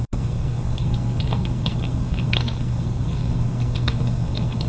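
Light, irregular clicks of a computer keyboard and mouse being worked, over a steady low hum. The sound drops out for an instant just after the start.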